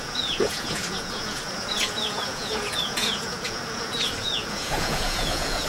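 A steady high insect drone with short falling bird chirps repeated throughout, and a few light clicks of forks against metal plates as people eat.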